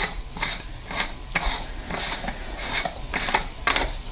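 The threaded bottom bowl of a polished billet-aluminium oil catch can being unscrewed by hand, its threads scraping in short strokes about twice a second as it is turned hand over hand.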